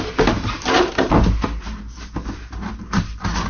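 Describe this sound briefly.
Plastic parts bags crinkling and rustling as they are handled, along with the clear plastic truck body being picked up and set down.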